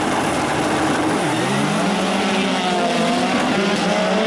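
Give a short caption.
Turbocharged rallycross cars launching and accelerating hard, engine notes climbing and dropping back several times as they pull through the gears, loud and continuous.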